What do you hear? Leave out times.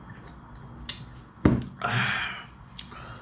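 Mouth sounds of a person eating: chewing and small lip smacks.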